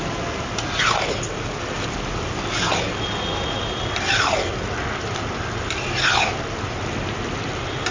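Thick chopped-tomato sauce being stirred with a spatula in a large iron pan, making wet, squelching stirring sounds over a steady background hiss. Four brief sounds that fall in pitch come at intervals of about a second and a half.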